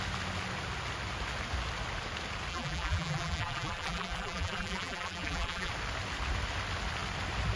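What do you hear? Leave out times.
Pond fountain's jet of water falling back onto the pond surface, a steady hiss of splashing water.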